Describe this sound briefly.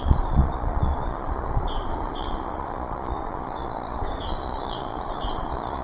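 Small songbirds chirping and singing in quick repeated trills throughout, over a steady outdoor background hiss.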